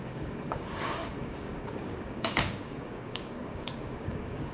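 Scattered light taps and rubbing on a plastic cutting board as cut long bean pieces and a kitchen knife are handled and set down.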